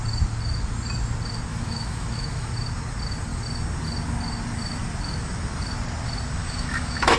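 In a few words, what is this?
insect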